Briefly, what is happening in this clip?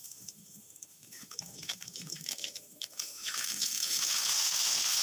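Hot oil sizzling in a wok as skewered cilok (tapioca balls) coated in egg batter deep-fry.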